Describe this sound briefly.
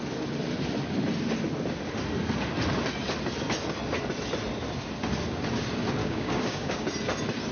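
Alaska Railroad freight train of open-top hopper cars rolling past close by: a steady, loud run of steel wheels on rail with many quick clicks as the wheels cross rail joints.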